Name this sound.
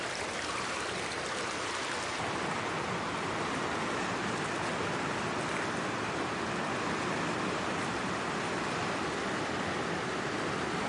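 river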